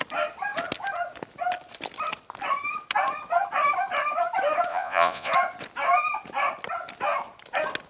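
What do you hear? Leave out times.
A pack of several beagles baying together in near-continuous, overlapping calls: hounds giving tongue while running a rabbit's scent trail.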